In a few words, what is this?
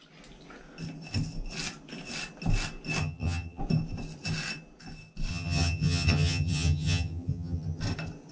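scraping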